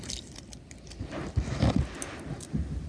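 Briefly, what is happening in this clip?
Slime with confetti mixed in, squeezed and kneaded by hand.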